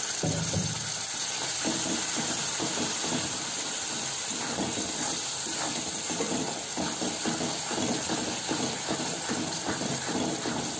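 Onion-tomato spice masala sizzling and bubbling in hot oil in a metal kadai after a splash of water, with a metal spatula scraping and stirring through it. A soft knock about half a second in.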